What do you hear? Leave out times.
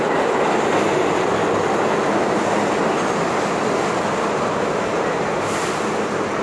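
Stainless-steel R32 subway cars pulling into a station, a loud steady rumble and rattle of wheels and cars rolling past that eases slightly as the train slows nearly to a stop.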